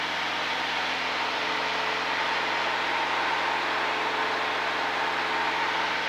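Single-engine Cessna's piston engine and propeller droning steadily in cruise, heard inside the cabin with a constant hiss of airflow.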